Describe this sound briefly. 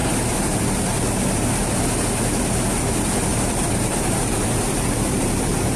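Polishing lathe running steadily with an aluminum teapot body spinning on it: an even, rushing machine noise over a low hum.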